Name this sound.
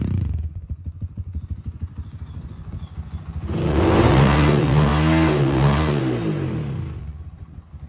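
motorcycle exhaust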